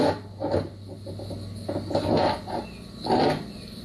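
Mercury power-trim solenoids clunking as 12 volts is put to their input side: one loud clunk right at the start, then several softer knocks over a faint low hum.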